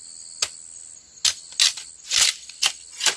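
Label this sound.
handling noise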